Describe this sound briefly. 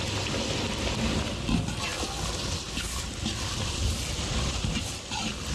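Sliced onions frying in hot oil with mustard seeds, fennel and chana dal in a large wok, a steady sizzle as they are stirred with a metal slotted ladle.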